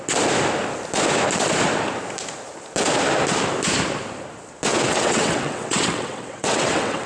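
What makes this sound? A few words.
fireworks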